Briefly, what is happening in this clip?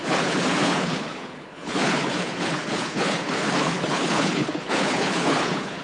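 Massed marching drums from a large corps of drummers playing a dense, unbroken stream of strokes.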